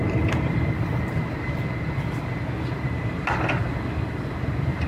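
Steady low rumble of body-shop background noise with a faint, thin, steady high whine, a few light clicks, and one sharp click a little under three and a half seconds in.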